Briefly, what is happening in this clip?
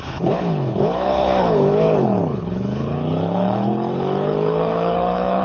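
Yamaha R1's crossplane inline-four revved while standing still.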